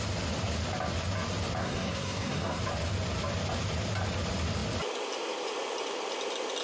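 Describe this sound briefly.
Broccolini sizzling in a ridged grill pan over a steady hiss, with metal tongs clicking and scraping against the pan as the stalks are turned.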